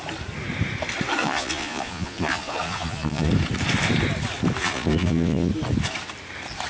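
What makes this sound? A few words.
water splash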